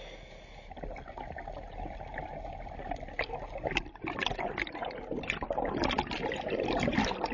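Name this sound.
scuba regulator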